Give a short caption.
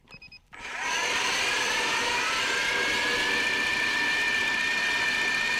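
StrikeMaster Lithium battery-powered ice auger drilling into lake ice. After a couple of clicks.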